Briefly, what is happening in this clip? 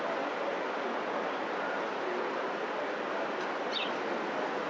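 A stream running with a steady rush of water, with four short, high bird chirps spread through it.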